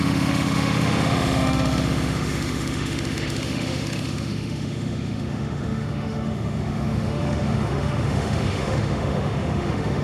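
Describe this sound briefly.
Boeing Stearman biplane's radial engine turning its propeller at low power.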